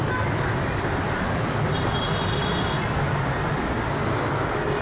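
Steady road traffic noise from a busy city street, a continuous low rumble of passing engines and tyres.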